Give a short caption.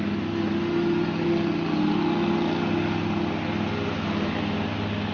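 A small engine running steadily.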